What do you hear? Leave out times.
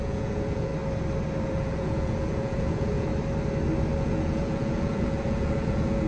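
A new John Deere wide-track tractor and the harvest machinery alongside it running, heard from inside the tractor cab: a steady drone with a steady whine held over it, growing slightly louder.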